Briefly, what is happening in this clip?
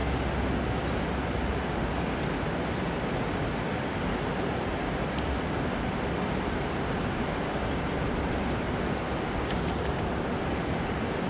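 Steady rushing of water pouring over a concrete dam spillway and running fast below it, an even noise with no breaks.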